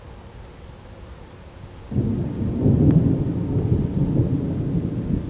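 Thunder rumbling, coming in suddenly about two seconds in and carrying on low and uneven. Insects chirp in a steady pulsing rhythm throughout.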